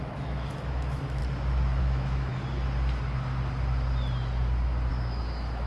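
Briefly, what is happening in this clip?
Steady low hum with a few faint, high, gliding chirps over it.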